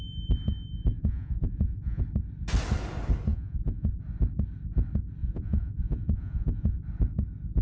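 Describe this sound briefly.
Film sound-design effects of a dazed moment.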